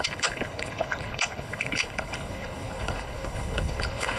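A young pig slurping milk from a metal bowl, with a few sharp, irregularly spaced wet smacks of its mouth in the milk.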